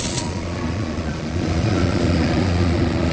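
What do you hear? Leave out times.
Welding-shop noise: a steady crackling hiss over a constant low machine hum. The crackle fits a MIG arc running somewhere in the shop.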